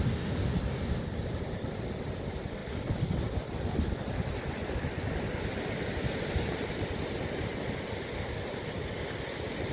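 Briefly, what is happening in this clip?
Big ocean surf breaking.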